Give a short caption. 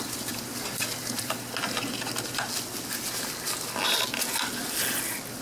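Scattered light clicks and taps of hard plastic as a Fluke 83 multimeter's circuit board assembly is handled and seated into its plastic front case, with soft rubbing of gloved hands.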